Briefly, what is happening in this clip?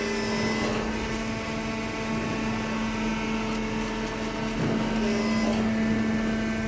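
Hydraulic cardboard baler running: a steady motor-and-pump hum with a whine.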